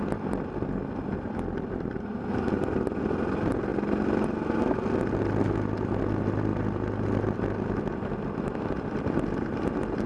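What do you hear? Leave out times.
Kawasaki KLR650 single-cylinder motorcycle engine running steadily at a cruising pace on a dirt road, mixed with wind and road noise.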